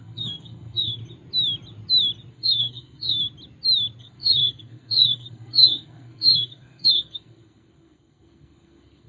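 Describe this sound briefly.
Wild quail chick peeping.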